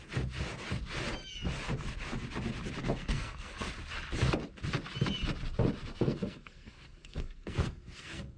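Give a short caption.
Irregular rubbing and scrubbing strokes against a school bus's painted sheet-metal body, with a few short rubbery squeaks, as leftover sticker adhesive is worked off.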